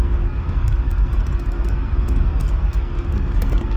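Computer keyboard typing: scattered, irregular keystrokes as a file name is typed, over a steady low hum.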